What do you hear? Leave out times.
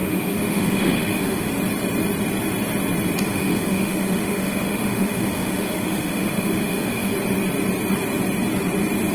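Steady machine hum with a low drone and an even level, with a couple of faint knocks.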